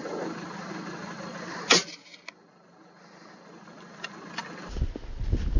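A single hunting gunshot about two seconds in: one sharp, loud crack with a short tail. From about five seconds in, a loud low rumble of wind on the microphone.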